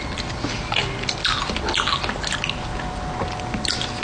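Mouth-eating sounds from biting and chewing a red chunk of fruit on a stick, with a few short crunches about a second in, around two seconds, and near the end.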